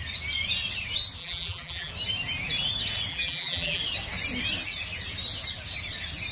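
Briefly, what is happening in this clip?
Many caged oriental magpie-robins (kacer) singing at once during a judged contest round: a dense, continuous tangle of overlapping high chirps and whistled phrases.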